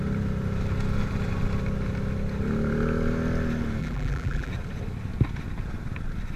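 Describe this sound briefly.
ATV engine running under way at a steady speed.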